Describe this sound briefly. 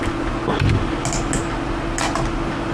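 Computer keyboard keys and mouse buttons clicking at irregular intervals, a dozen or so sharp clicks over a faint steady hum.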